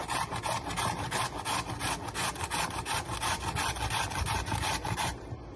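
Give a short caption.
Cucumber being grated on a metal hand grater over a glass bowl.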